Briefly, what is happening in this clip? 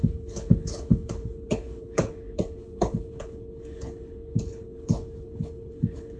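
A utensil clinking and scraping against a stainless steel mixing bowl as mashed potato filling is stirred by hand: sharp clinks at irregular intervals, over a faint steady hum.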